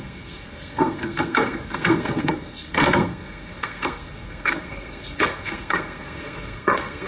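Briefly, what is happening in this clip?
Irregular clicks, taps and knocks of hands handling small plastic parts.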